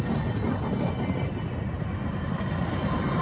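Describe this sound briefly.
Metra bilevel commuter cars rolling past on departure, their wheels rumbling steadily on the rails.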